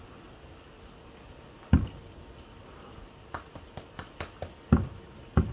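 Aerial firework shells bursting in the distance: three deep booms, about one and a half, four and a half and five and a half seconds in, with a few sharp crackling pops between them.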